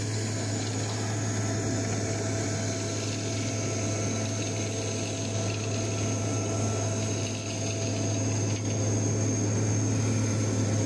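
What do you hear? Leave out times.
Vacuum excavation truck running, air rushing steadily through its large suction hose, with a low hum and a high whine that drifts slightly lower in pitch.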